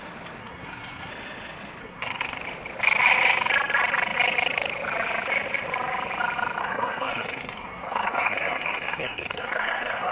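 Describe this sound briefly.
Garbled, warbling voice audio over a video-conference link.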